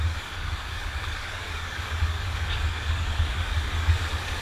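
Whitewater rapids rushing steadily around an inflatable raft, with wind buffeting the microphone in an uneven low rumble.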